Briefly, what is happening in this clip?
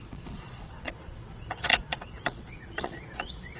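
Allen wrench turning long, tight bolts by hand into a front grab handle mount, giving irregular sharp metal clicks and ticks as the key shifts and catches in the bolt heads.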